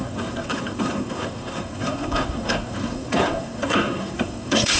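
Phillips screwdriver backing a screw out of a sheet-metal mounting bracket: a run of faint ticks, then three sharper clicks in the last two seconds as the screw comes free and the bracket is handled.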